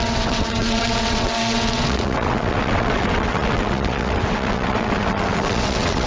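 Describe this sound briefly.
Multirotor drone's motors and propellers buzzing steadily, with wind rushing over the onboard camera's microphone.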